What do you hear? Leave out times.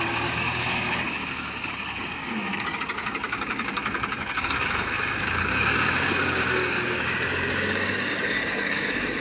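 Massey Ferguson 241 tractor's three-cylinder diesel engine running hard under load, its revs and loudness rising and falling in repeated surges as it strains with its rear wheels bogged in wet paddy mud.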